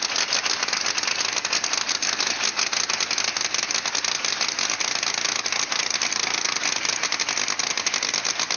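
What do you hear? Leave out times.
Supercharged nitro funny car engine idling loudly and steadily, with a dense rapid firing and no revving.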